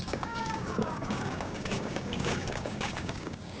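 A faint voice in the first second, over scattered light clicks and knocks and a low steady hum.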